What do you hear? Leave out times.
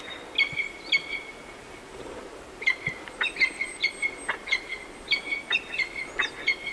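Peregrine falcon giving its 'ee-chup' call, a call used between mates in courtship and at the nest.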